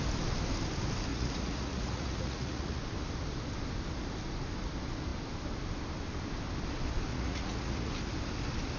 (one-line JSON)
{"title": "groß neuendorf, oder: river bank - the city, the country & me: oak tree", "date": "2015-01-03 15:09:00", "description": "stormy afternoon, leaves of an old oak tree rustling in the wind, barking dog in the distance\nthe city, the country & me: january 3, 2015", "latitude": "52.71", "longitude": "14.40", "altitude": "7", "timezone": "Europe/Berlin"}